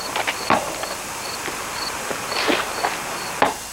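Two sharp knocks of a basketball on a driveway hoop: a light one about three-quarters of a second in and a louder one near the end, over steady hiss.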